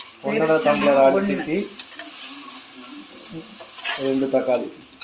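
Onions, tomatoes and green chillies sizzling in hot oil in an aluminium pressure cooker while a perforated metal skimmer stirs and scrapes against the pan. A voice talks over it twice.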